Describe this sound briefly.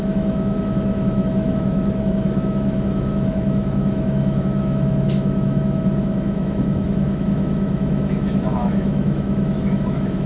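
Steady drone of an ÖBB class 5047 diesel railcar under way, heard from inside the passenger cabin: an even engine and transmission hum with a few constant tones over a low running rumble.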